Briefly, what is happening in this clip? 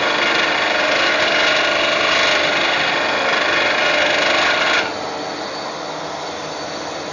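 Coarse ceramic Shapton sharpening stone held by hand against the spinning steel disc of a Record Power DS300 disc sander, grinding with a steady hiss over the running motor, to true a disc that is dished inward and has side runout.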